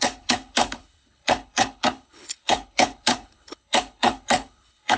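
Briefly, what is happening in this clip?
Hammer driving nails through a stacked leather heel base to fasten its layers together.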